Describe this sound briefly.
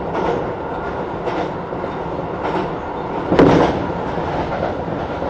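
Tokyo Metro 16000 series electric train running on the rails, a steady rumble with repeated wheel clicks over rail joints.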